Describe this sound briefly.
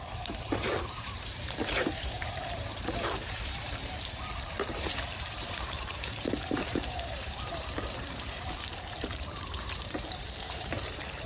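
Oil sizzling and bubbling steadily in a small wok of frying spiders.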